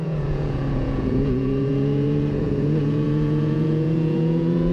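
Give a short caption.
Motorcycle engine under hard riding.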